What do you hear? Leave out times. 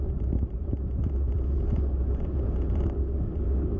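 Loud, steady wind buffeting on the microphone of a camera moving along a road, a heavy low rumble with no letup.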